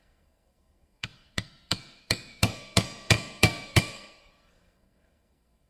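Hammer striking a steel driver to seat a grease seal into a brake rotor's hub. Nine quick metallic strikes, about three a second and growing louder, each leaving a brief ringing note.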